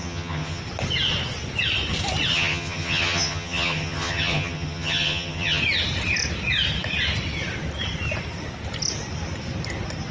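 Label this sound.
bird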